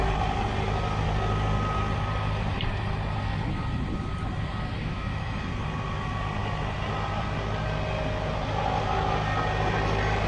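Tractor diesel engine running steadily under load as it pulls a Grimme SE 75-55 single-row potato harvester through the field, with the harvester running behind it. The sound grows fainter around the middle as the machine draws farther off, and louder again near the end as it comes closer.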